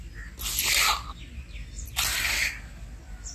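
Hands rubbing and tossing a heap of dry flour, cocoa and ground-biscuit powder in a large metal bowl, making a soft swishing rustle twice: about half a second in and again a little past halfway.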